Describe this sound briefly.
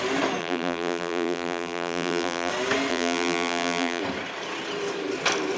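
Rubbish truck engine running and revving up and down, with a few sharp knocks.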